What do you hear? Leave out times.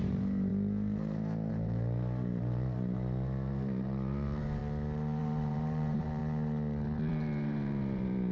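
Small single-cylinder Honda Grom motorcycle engine running, heard from a camera mounted on the bike.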